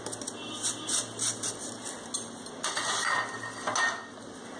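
Stainless steel sieve shaken and tapped over a mixing bowl of flour, making a quick run of light metallic ticks. A few sharper clinks of metal on the bowl follow about two and a half to three and a half seconds in, as a wire whisk starts into the sifted flour.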